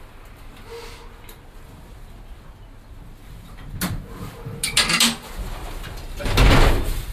elevator Reina Victoria, Valparaíso, Chile - elevator ride, station ambience
Reina Victoria, one of the many elevator in Valparaiso, elevator ride downwards, station ambience
(Sony PCM D50, OKM2)
24 November 2015, 18:45